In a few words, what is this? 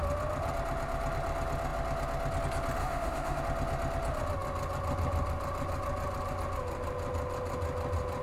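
sewing machine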